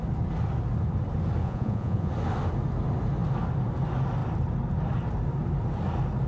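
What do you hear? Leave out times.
A car pulling away and driving, heard from inside the cabin.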